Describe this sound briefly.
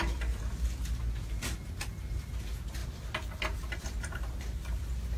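Sparse, irregular light clicks and taps over a low steady room hum, as pens are picked up, used and set down on a wooden table during a document signing.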